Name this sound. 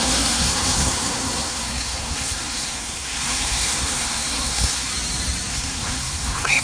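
drone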